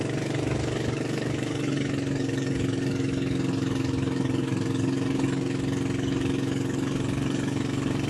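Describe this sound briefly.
A few scattered knocks.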